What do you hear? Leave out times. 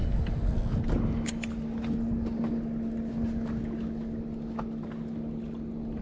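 Steady electric motor hum aboard a bass fishing boat.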